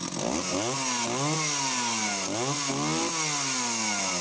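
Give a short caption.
Danarm 71SS vintage two-stroke chainsaw pull-started, catching almost at once.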